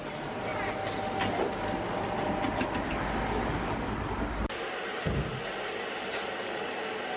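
Metal shopping trolley being pushed, its wheels rumbling and rattling over the floor and then paving, with an abrupt change in the rolling noise about four and a half seconds in.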